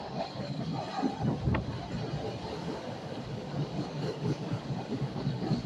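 Chicago 'L' rapid-transit train pulling into the station beside the platform, its steel wheels rumbling along the rails, with a single sharp click about two seconds in.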